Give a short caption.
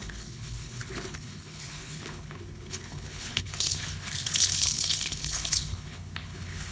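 Sponge in a rubber-gloved hand scrubbing a sink through a thick wet paste of Comet cleanser and Pine-Sol: continuous squishy, gritty rubbing, with three louder, hissing bursts of brisker scrubbing.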